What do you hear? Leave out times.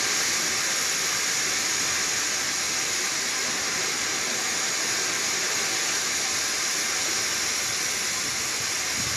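Pressurised nitrogen blowing R141b flushing solvent and vapour out of the open end of an air conditioner's refrigerant liquid line, a loud, steady hiss of gas and spray. This is the purge stage of flushing a blocked indoor-unit circuit, with solvent still being driven through before only gas comes out.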